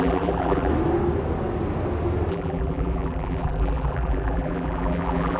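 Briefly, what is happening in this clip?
Street traffic: cars driving past over a steady low rumble of engines.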